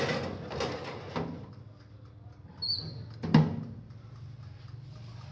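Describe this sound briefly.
Metal baking tray scraping and rattling as it is slid onto the wire rack of a Maspion MOT-600 toaster oven.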